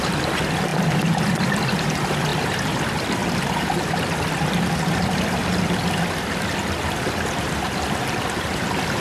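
Shallow creek water running and trickling steadily.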